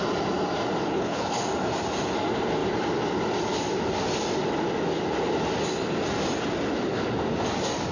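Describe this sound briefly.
R46 subway train pulling out and running past close by: a steady loud rumble of wheels on rail and motors, with repeated clicks of the wheels over the rails.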